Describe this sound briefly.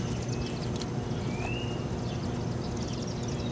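Outdoor ambience of small birds twittering in many short high chirps throughout, over a steady low hum. A few faint clicks come through.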